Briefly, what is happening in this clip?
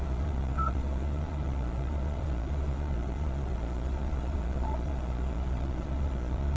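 A car engine idling steadily, heard inside the cabin. Over it come a few short, single beeps from a Yaesu FTM-400XD mobile radio as its touchscreen keys are pressed.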